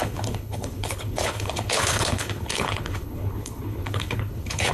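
Clear plastic bag of wax melts crinkling and crackling as it is handled, in quick irregular clicks.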